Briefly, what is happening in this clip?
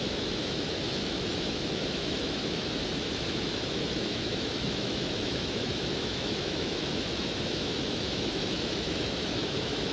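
Water pouring over a low concrete weir, a steady unbroken rush.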